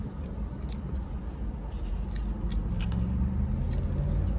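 Close-up chewing of a burger: soft, wet mouth clicks and smacks, scattered and irregular, over a low, steady background rumble.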